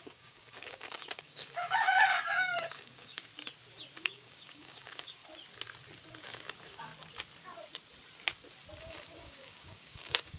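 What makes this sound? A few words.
rooster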